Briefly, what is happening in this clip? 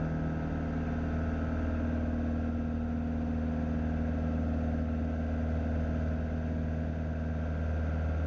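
Cessna 182's single piston engine and propeller running steadily, heard inside the cabin in flight as a continuous low hum with steady tones above it.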